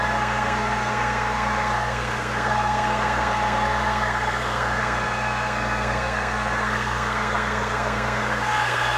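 Hair dryer with a diffuser attachment running steadily: a constant rush of air with a steady motor whine.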